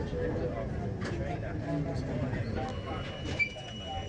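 R42 subway train running on elevated track as it pulls out of a station, a steady rumble with indistinct voices talking over it. A thin, steady high tone joins about three seconds in, with a short squeak just after.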